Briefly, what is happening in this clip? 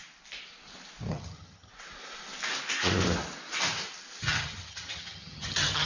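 Irregular footsteps, scuffs and knocks of a person walking through the bare, debris-strewn rooms of a derelict brick building.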